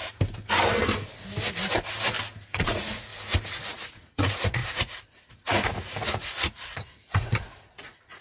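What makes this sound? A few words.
handling noise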